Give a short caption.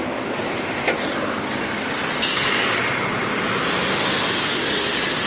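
Busy street ambience outside a railway station: a steady wash of traffic and rail-vehicle noise.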